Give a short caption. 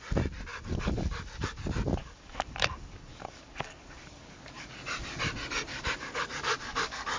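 Ten-week-old Rottweiler puppy panting.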